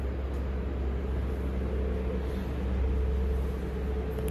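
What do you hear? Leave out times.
Steady low rumbling hum with a hiss over it, unchanging throughout.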